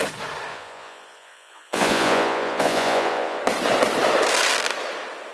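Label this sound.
fireworks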